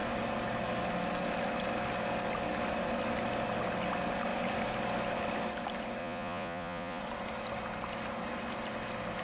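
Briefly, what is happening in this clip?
Small electric motor running steadily with a whine, belt-driving a miniature water pump, while water pours from the pump's spout.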